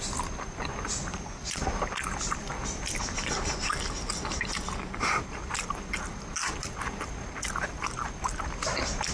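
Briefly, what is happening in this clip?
A person chewing and biting food close to the microphone.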